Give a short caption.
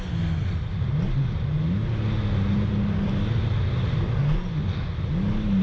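Supercharged 2018 Sea-Doo RXT-X 300 personal watercraft running at speed on the open sea, through a Riva Racing free-flow exhaust. Its engine pitch keeps dropping and climbing again as the throttle is eased and reopened.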